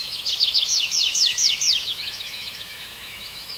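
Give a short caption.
Birds singing.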